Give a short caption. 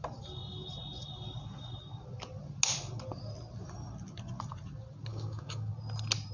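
Plastic whiteboard markers clicking and clattering in the hand.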